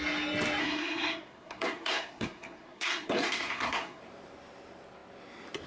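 Handling noise: a quick series of sharp knocks and clatters from hard objects being handled close to the microphone, between about two and four seconds in, then quiet room tone. Before that, a louder steady sound with a held tone cuts off about one and a half seconds in.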